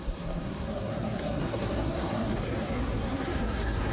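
Steady helicopter rotor and engine sound, a continuous low whirring that goes with a toy military helicopter being flown.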